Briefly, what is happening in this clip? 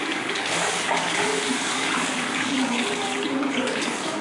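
Bathroom tap running into a washbasin as a plastic water bottle is rinsed under the stream, the water splashing steadily.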